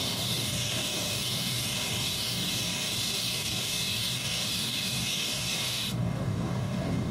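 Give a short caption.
Bench polishing motor running steadily with a cloth polishing wheel, while a small watch part is pressed against the spinning wheel, giving a steady hiss over the motor hum.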